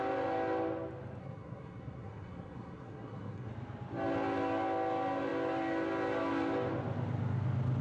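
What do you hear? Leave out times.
BNSF diesel locomotive's air horn sounding a chord of several tones in five blasts.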